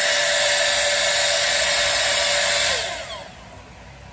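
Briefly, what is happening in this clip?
Stay Young 5-in-1 hot-air hair styler with its curling barrel attached, the blower running with rushing air and a steady whine.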